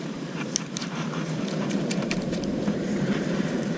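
A cast net being hauled up out of the water, with water dripping and splashing in many short sharp taps, thickest in the middle, over a steady low rumble.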